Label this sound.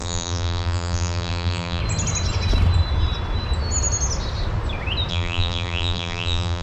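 songbird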